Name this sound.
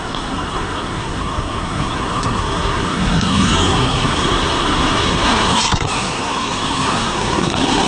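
traffic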